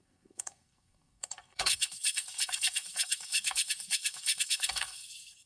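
A drum loop played through FL Studio's Fruity Convolver, with a foley sample as the impulse: a fast run of dry, clicky ticks, about seven or eight a second. It starts about two seconds in and fades away just before the end, after a couple of faint clicks.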